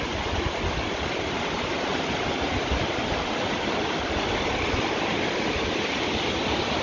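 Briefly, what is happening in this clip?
Rocky mountain brook rushing over boulders, a steady wash of water noise.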